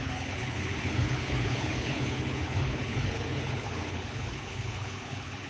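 Steady mechanical hum with an even rushing hiss.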